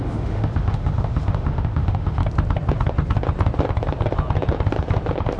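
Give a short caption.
Fireworks display.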